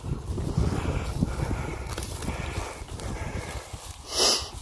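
Footsteps through pasture grass over a low, uneven rumble, with one short breathy hiss about four seconds in.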